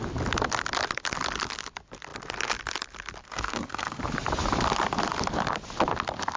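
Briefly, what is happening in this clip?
Plastic bag wrapped over a camcorder crinkling and rustling against the microphone as it moves, mixed with gusting wind buffeting the mic.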